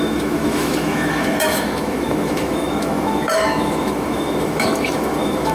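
Four light clinks of kitchen utensils against dishes, spaced a second or more apart, the loudest one midway, over a quiet steady background.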